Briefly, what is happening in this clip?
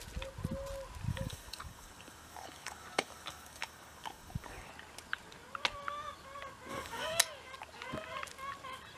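Chickens clucking, with scattered sharp clicks and knocks of farrier's hand tools on a horse's hoof as a shoe is worked off, and a few low thumps.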